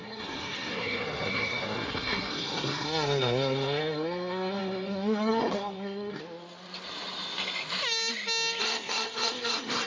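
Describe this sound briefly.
R5 rally cars, with 1.6-litre turbocharged four-cylinder engines, driven hard past the microphone: the engine note repeatedly climbs and drops as they rev through the gears and brake for corners.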